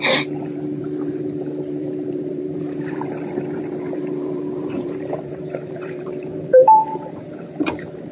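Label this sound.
boat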